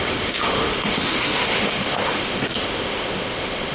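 A person chewing food, with a few small mouth clicks and a short sharp noise about half a second in.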